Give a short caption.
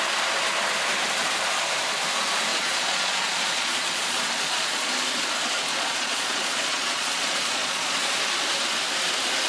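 Märklin H0 model trains running on metal M-track, a steady rolling rumble and hiss of wheels and motors.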